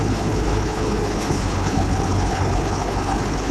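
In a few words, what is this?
tractor engine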